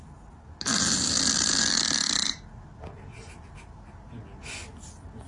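A sleeping Scottish Fold cat snoring: one long snore about half a second in, lasting under two seconds.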